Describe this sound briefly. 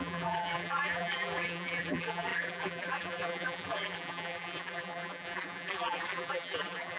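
Horse's hoofbeats on a sand dressage arena as it works through its test, with a few sharper knocks, under a steady high whine.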